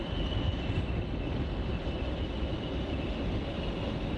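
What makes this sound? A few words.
diesel locomotive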